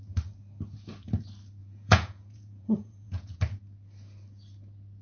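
Hands patting and pressing rounds of yeast dough flat on a tiled countertop: soft, irregular pats and taps, with one louder knock about two seconds in, over a low steady hum.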